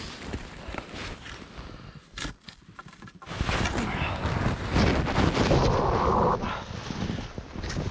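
Deep snow crunching and clothing and gear rustling as a fallen skier struggles to get back up, with scattered knocks. The noise grows louder and denser about three and a half seconds in.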